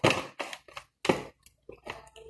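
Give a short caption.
Close-up chewing and crunching of crispy fried chicken, in quick irregular bites.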